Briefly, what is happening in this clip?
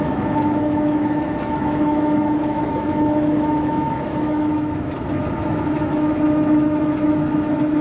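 Cab interior of a Rhaetian Railway Ge 6/6 II electric locomotive running with a freight train: a steady droning hum with a few constant tones from the locomotive, over the rumble of the wheels on the rails.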